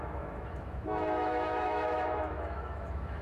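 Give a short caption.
Norfolk Southern diesel locomotive's air horn sounding a long run of blasts for a grade crossing, mostly long with a few short ones, each a steady multi-note chord. The engine's low rumble runs beneath.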